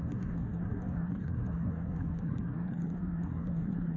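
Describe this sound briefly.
Ducati Monster S2R's air-cooled L-twin engine running at a steady cruising speed, with a constant deep note, muffled and with little treble.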